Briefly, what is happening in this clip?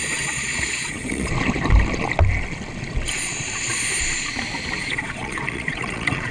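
Scuba regulator bubbles heard underwater through a GoPro's waterproof housing.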